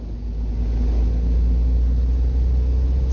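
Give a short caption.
Willys Jeep's L134 four-cylinder engine pulling hard as the Jeep drives.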